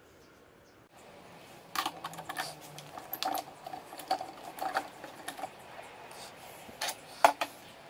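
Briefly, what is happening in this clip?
Cabbage being sliced on a homemade blade-and-rod shredder: quiet, crisp cutting and scraping.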